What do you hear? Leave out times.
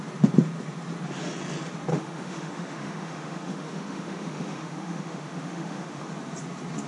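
Fleece cage liners being handled and smoothed down by hand, with a few soft knocks, over a steady low hum.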